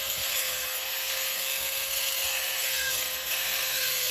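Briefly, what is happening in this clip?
Angle grinder cutting into the steel handle collar of a rusty propane tank: a steady motor whine over a harsh, hissing grind of disc on metal.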